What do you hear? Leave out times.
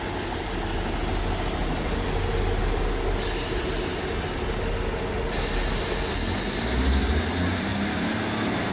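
Class 158 diesel multiple unit running through the station: steady wheel-on-rail rushing with its diesel engines underneath.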